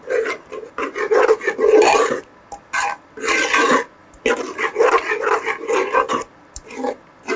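Metal ladle stirring urad dal milk in a metal pot, scraping against the bottom and sides in repeated, irregular strokes.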